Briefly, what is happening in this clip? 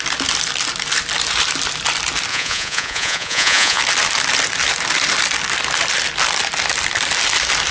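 Clear plastic packaging bag crinkling and crackling without a break as hands handle it and open it.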